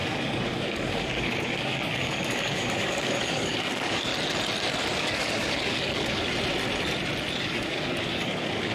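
Model Thomas the Tank Engine locomotive hauling a train of trucks running past on a model railway layout, loudest about halfway through as it passes closest, over a steady background noise.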